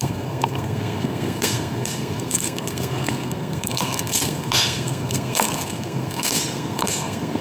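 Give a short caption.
Garlic cloves being broken from the bulb and peeled by hand on a wooden board: irregular sharp cracks and clicks with papery skin crackle, at uneven intervals.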